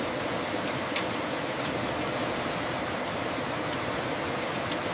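Offset printing press running, a steady mechanical whir and rumble with a few faint ticks.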